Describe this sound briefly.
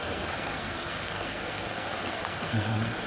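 Steady hiss of heavy rain falling, with a few sharp taps and short clusters of knocks scattered through it.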